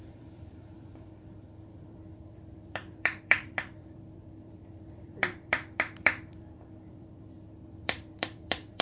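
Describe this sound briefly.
Two rock-hard frozen tomatoes knocked together, giving sharp, hard clicks.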